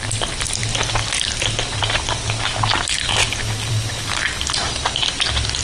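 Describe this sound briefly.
Chewing a mouthful of food, with many short wet clicks and smacks of the lips and mouth.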